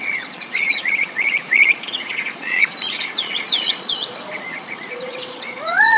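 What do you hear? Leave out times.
Small birds twittering and chirping.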